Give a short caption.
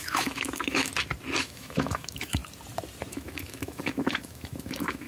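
Close-miked chewing of a sugar-coated gummy jelly candy slice: dense, irregular wet crunching and clicking as the sugar crust and jelly are bitten and chewed.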